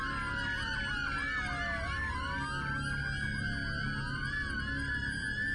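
Several emergency-vehicle sirens sounding at once, some in slow falling wails and some in quick up-and-down yelps, over a steady low rumble.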